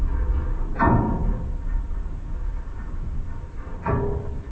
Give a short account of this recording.
Abandoned farm complex from soviet "kolchoz" times. Some fence gates recorded with a pair of contact mics and geophone